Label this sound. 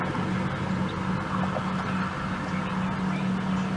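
engine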